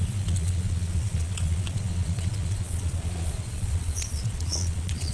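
Open wood campfire burning, crackling with scattered sharp pops over a low steady rumble. A few short high chirps or squeaks come near the end.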